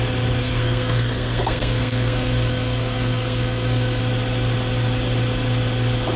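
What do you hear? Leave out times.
Steady low electrical mains hum.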